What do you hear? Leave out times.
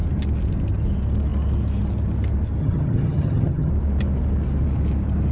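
Steady low rumble of a car heard from inside the cabin, with a few light clicks over it.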